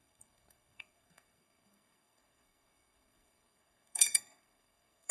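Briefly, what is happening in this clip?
Scattered small clicks and ticks of plastic bottles and their screw caps being handled.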